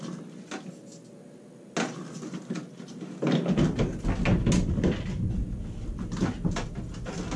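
Plastic RV roof vent trim ring (escutcheon plate) being fitted into the ceiling opening: light plastic clicks and knocks. About three seconds in, a louder low rumble of handling sets in, with many quick knocks.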